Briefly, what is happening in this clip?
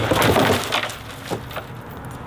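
Large storm-broken tree limb sliding off a playset and crashing down.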